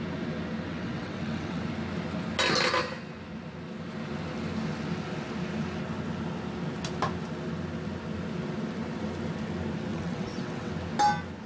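Zucchini and shrimp frying in a wok with a steady sizzle, broken by loud metal clanks against the pan about two and a half seconds in and again near the end, the second one ringing briefly, with a small click in between.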